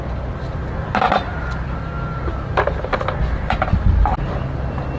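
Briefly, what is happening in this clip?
Heavy cleaver chopping on a plastic cutting board in single sharp strikes at irregular intervals. Hens cluck in the background.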